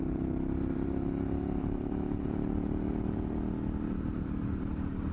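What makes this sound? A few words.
motorcycle engine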